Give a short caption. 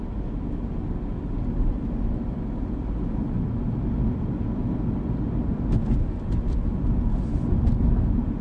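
Mini Clubman heard from inside the cabin while driving.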